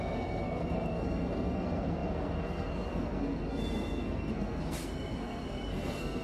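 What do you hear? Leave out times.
Freight train passing close by, hauled by Norfolk Southern diesel locomotives: a steady, loud engine rumble with rolling wheel noise throughout.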